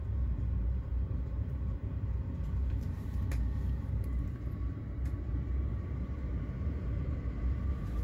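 Chinese diesel air heater in its start-up cycle before the burner lights: the blower fan runs steadily over a low rumble, with two faint ticks about a second and a half apart.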